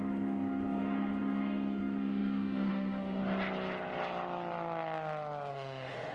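Extra 330 SC aerobatic race plane's piston engine and propeller running at a steady, loud drone. From about halfway through, the pitch falls away as the plane passes by.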